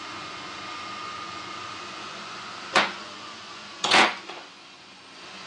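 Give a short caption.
Three sharp clicks over a steady background hum.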